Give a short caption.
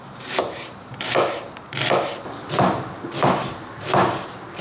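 Chef's knife slicing peeled onions on a plastic cutting board.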